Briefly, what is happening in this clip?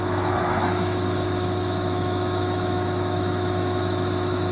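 Tow-behind wood chipper's engine running at a steady speed with a constant hum, with a few short rushes of noise over it.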